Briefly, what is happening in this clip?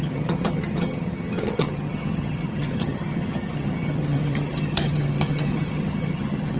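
Semi-truck diesel engine idling steadily.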